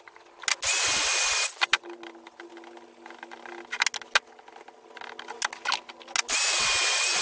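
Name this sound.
angle grinder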